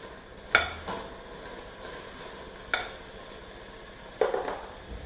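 Diced chicken breast sizzling in oil in a stainless steel pot, stirred with a utensil. The utensil knocks sharply against the pot three times: about half a second in, about two and a half seconds in, and near the end.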